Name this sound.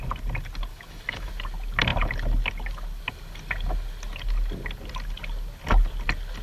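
kayak paddle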